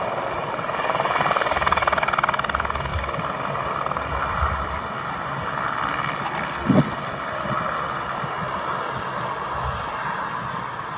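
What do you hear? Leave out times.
Heli Star XU-189 helicopter running steadily, its turbine engine and main rotor turning.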